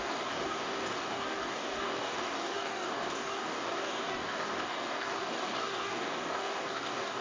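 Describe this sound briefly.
Steady hiss with a constant hum on the soundtrack of silent film footage. It is noise from the film transfer, not any sound of the work on screen.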